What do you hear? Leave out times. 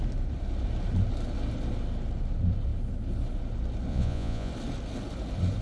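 Very heavy tropical rain pelting a car, heard from inside the cabin over a deep rumble of wind and road noise.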